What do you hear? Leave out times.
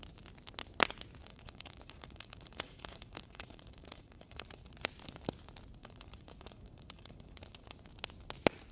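Fire crackling: a steady soft hiss with irregular sharp pops and snaps, a few of them much louder than the rest.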